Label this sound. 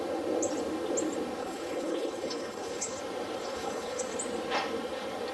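bird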